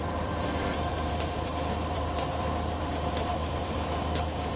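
Single-engine propeller plane's engine and propeller droning steadily, heard inside the cabin on approach to a runway.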